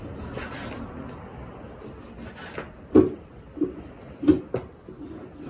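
Kitchen knife cutting raw meat into small pieces on a wooden cutting board: soft slicing and rubbing, with a few sharp knocks of the blade hitting the board, the loudest about three and four and a half seconds in.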